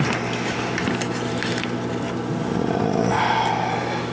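A few light clicks and taps of handling on the workbench, then a low, grumbling murmur lasting about a second and a half near the end, over a steady low hum.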